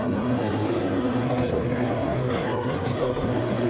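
A field of USRA Modified dirt-track race cars with V8 engines running at racing speed around the oval, one engine note climbing in the first second as cars accelerate.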